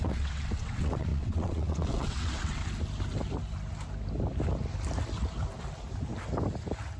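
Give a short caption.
Wind buffeting the microphone: a steady low rumble broken by irregular gusty knocks.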